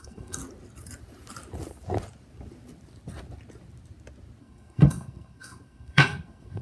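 Chewing and crunching cheesy chips (orange cheese curls) close to the microphone, with two louder sharp sounds about five and six seconds in.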